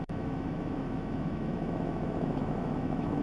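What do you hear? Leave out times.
Steady rumbling outdoor background noise with a faint electrical hum, picked up by a nest camera's microphone.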